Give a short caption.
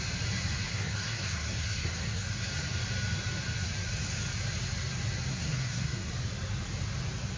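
Steady outdoor background noise: an unbroken low rumble with a faint hiss above it, and no distinct events.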